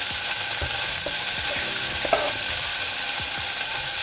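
Onions sizzling in hot oil in a frying pan as they are sautéed and stirred, a steady hiss with a few brief clicks.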